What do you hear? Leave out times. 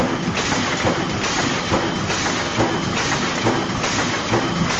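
Pneumatic die-cutting machine running with its automatic feeder taking corrugated board sheets off the stack.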